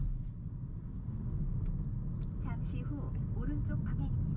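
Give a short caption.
Steady low road and tyre rumble inside the cabin of a moving Hyundai Kona Hybrid.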